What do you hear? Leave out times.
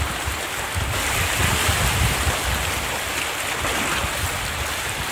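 Sea surf washing against a rocky shore as a steady hiss, with wind buffeting the microphone in irregular low rumbles.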